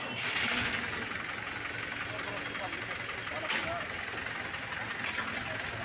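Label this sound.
tractor starter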